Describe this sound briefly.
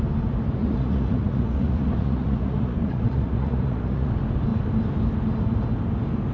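G-tug Iowa's diesel engine running under load while towing a barge on a line, a steady low drone.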